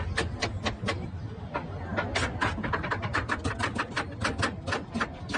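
Knife chopping on a cutting board, the blade knocking the board with each stroke: a few spaced cuts at first, then from about halfway a fast, even run of about five chops a second as an onion is sliced.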